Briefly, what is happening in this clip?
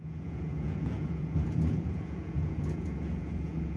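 Tram riding along the rails, heard from inside the car.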